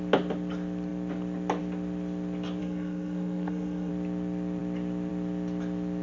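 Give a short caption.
A steady electrical hum from a faulty recording microphone.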